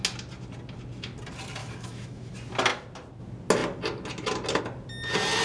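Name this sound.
drill driver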